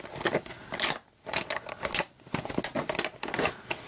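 Close-up rummaging in a shiny plastic makeup bag: quick, irregular crinkling of the bag's material and clicking of makeup items knocking together.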